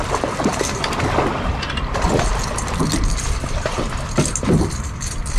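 Water splashing and sloshing around a small boat, with a few short clicks and knocks.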